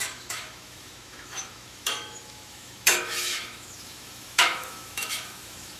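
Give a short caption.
Metal spatula scraping and clacking on a flat-top griddle as it turns onions and mushrooms, over a steady sizzle of the vegetables frying in oil.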